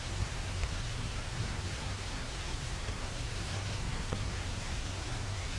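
Steady hiss with a low hum and a few faint clicks: the background noise of an old film soundtrack, with no other sound on it.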